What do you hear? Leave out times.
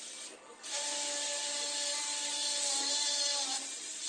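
Cordless drill running: two short bursts.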